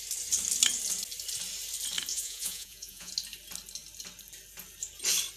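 A metal spatula knocks and scrapes lightly against a ceramic plate several times as fried potato slices are set down, over a faint steady hiss. The loudest knock comes near the end.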